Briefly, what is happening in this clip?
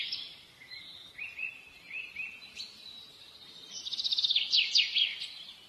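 A songbird singing.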